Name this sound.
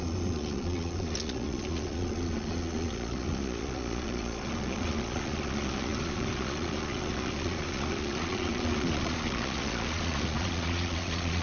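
boat motor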